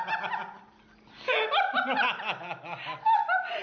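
A woman and a man laughing, hers stifled behind her hand. The laughter dies down about a second in and starts up again half a second later.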